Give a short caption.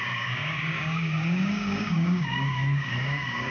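BMW E30 M3 rally car doing donuts: its engine revs rise and fall over and over while the rear tyres squeal and skid on the tarmac.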